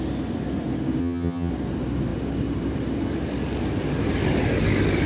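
Komatsu PC78US excavator's diesel engine running under load as the boom swings away from the dump truck, a steady low drone that grows somewhat louder in the second half.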